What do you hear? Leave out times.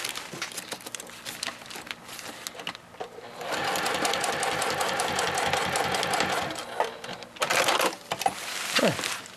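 Juki sewing machine stitching a box stitch in several short runs, stopping and starting as the work is pivoted. Between the runs, the silpoly tarp fabric crinkles as it is shifted and turned under the needle.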